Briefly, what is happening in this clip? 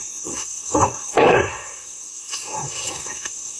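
Hard wooden knocks, as of ulin ironwood pieces being handled and set down.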